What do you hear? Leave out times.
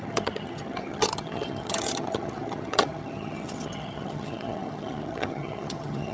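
Scattered small metallic clicks and taps of a socket tool and nut driver working the fuel pump's mounting screws.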